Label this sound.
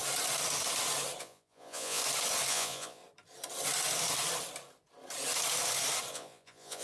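knitting machine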